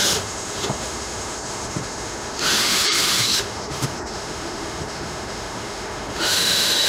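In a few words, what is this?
cordless drill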